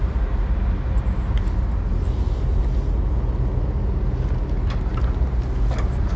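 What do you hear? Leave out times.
Steady low rumble of street traffic and engines.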